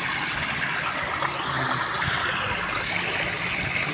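Steady outdoor background hiss with no distinct events.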